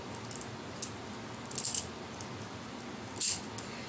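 A small clamp being handled and fitted, giving a few light clicks: one about a second in, a little cluster around two seconds, and the loudest single click about three and a half seconds in.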